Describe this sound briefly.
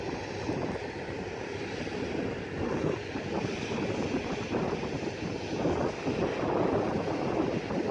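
Airbus A330's twin jet engines running at low taxi thrust as the airliner rolls along and turns onto the runway, a steady whining roar.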